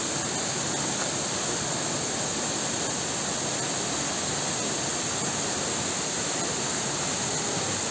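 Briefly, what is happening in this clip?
Waterfall pouring onto rock: a steady, even rushing of falling water, with a constant high hiss above it.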